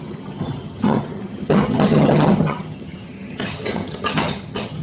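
Steel wood auger drill bits clattering and clinking against each other as a bundle of them is set down and shifted on a wooden floor. The clatter comes in a few rounds, the loudest a little under two seconds in.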